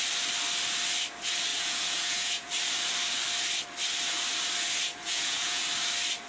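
Drum filter's backwash spray jets hissing steadily at about 90 psi against the turning mesh screens, cleaning off the sediment that has clogged them. The hiss dips briefly about every second and a quarter, over a faint steady hum.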